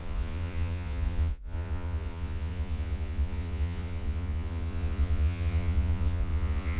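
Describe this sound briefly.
Truck engine running steadily with road noise inside the cab while driving.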